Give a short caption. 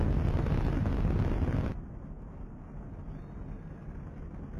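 Trident II D-5 missile's solid-fuel rocket motor lighting off with a sudden, very loud, deep rumble.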